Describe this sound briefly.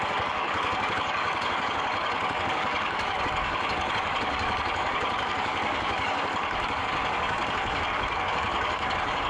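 Small engine of a portable band sawmill running steadily at speed while the band blade cuts a log.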